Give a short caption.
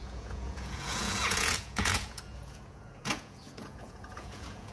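A small electric motor humming steadily.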